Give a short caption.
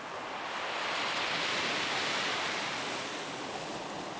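Small sea waves breaking and washing over a shingle beach.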